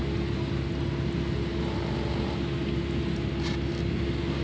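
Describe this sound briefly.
The small 12 V electric motors and pumps of a homemade RC cargo ship running.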